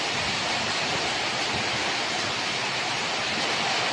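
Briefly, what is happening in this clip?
Heavy thunderstorm rain pouring down with strong wind through the trees, a steady loud rushing.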